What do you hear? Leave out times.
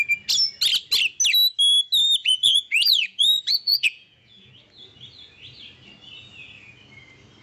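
Oriental magpie-robin (kacer) singing: three long, loud bouts of rapid, varied whistles and chattering notes, with softer twittering in the pauses between.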